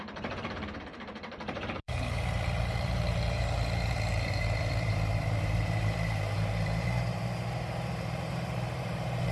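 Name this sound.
tractor engine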